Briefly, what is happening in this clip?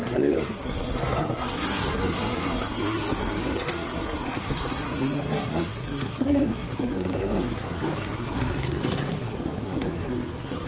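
Beta XTrainer 300 two-stroke single-cylinder dirt bike engine being ridden off-road, its pitch rising and falling constantly as the throttle is worked.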